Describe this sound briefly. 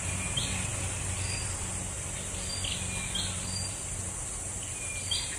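Outdoor ambience of birds giving short chirps at irregular intervals over a steady, high-pitched drone of insects.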